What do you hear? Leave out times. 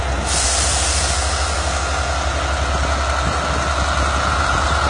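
Heavy diesel truck engines idling with a steady low rumble.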